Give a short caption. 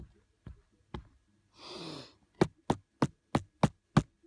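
Knocking by hand to be heard and get help.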